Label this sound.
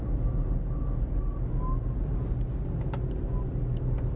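car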